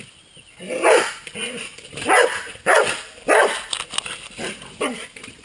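A dog barking during rough play: four loud, sharp barks between about a half and three and a half seconds in, then a few quieter barks.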